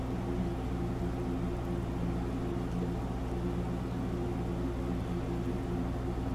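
Steady low hum with an even hiss over it: room noise from a running appliance such as a fan or air conditioner.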